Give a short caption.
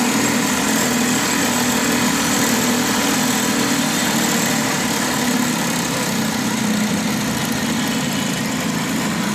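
Cotton candy machine running steadily, its spinning head throwing out pink sugar floss as it is wound up; a constant mechanical drone with a low steady hum.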